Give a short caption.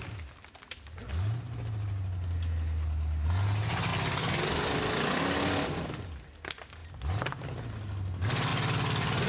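Rock-crawler buggy's engine revving hard and unevenly as it climbs over boulders, its pitch rising and falling.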